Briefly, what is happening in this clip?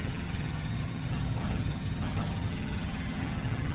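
Kioti CK3510 compact tractor's diesel engine running steadily during loader work.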